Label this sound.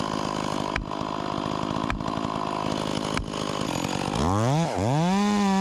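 chainsaw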